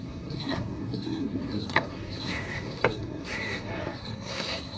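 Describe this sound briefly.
Hands kneading flour dough in a steel plate, with sharp knocks now and then.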